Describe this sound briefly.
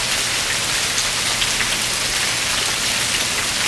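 Steady rain falling: an even hiss of rain with many small drop impacts.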